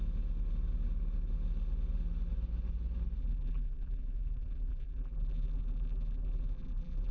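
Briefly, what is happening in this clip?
Motorcycle riding at road speed: a steady engine drone mixed with heavy wind rush on a low, fork-mounted microphone.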